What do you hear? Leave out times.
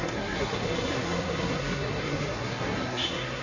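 Street traffic noise with vehicles passing.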